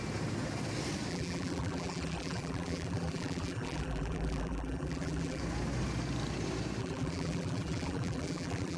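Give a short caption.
Street traffic noise: motorcycle and auto-rickshaw engines running and idling in slow, congested traffic, a steady dense rumble.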